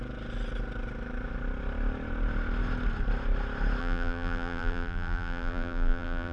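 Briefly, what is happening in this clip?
Dirt bike engine heard from the rider's own camera, pulling away and running under load over a rough trail, growing steadily louder as the bike picks up speed. A low rumble of wind on the microphone and bumps comes with it.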